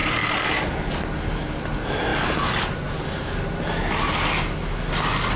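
A person's breathing close to the microphone while walking: four short rushes of breath, one every second or two.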